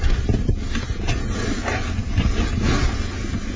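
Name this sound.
cat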